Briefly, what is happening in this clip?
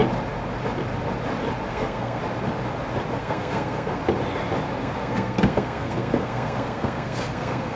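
Steady background hum and noise, with a few short clicks and taps scattered through as a screwdriver drives screws into the plastic rear housing of a DeWalt angle grinder.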